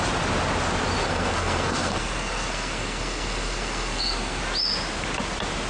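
Woodland ambience: a steady background hiss that drops lower about a third of the way in, with a few short, high bird chirps and a couple of faint ticks. Rustling sets in near the end.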